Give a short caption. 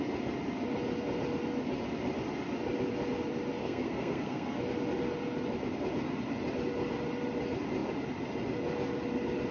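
Level-crossing warning alarm sounding an alternating two-note tone over and over.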